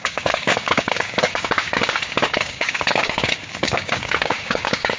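Grass and brush fire burning, a dense, irregular run of sharp crackles and pops from the burning dry vegetation.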